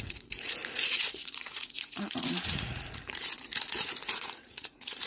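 Trading card pack wrapper crinkling and tearing as it is pulled open by hand, an irregular run of crackles.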